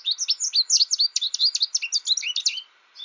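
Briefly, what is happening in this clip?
American goldfinch singing: quick, high twittering chirps strung into long phrases, with short pauses between them.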